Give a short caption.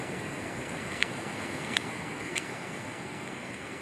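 Steady wash of sea surf.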